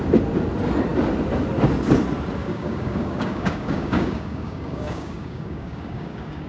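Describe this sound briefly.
New York City subway train pulling out of the station, its rumble broken by a run of sharp clicks as the wheels pass over rail joints.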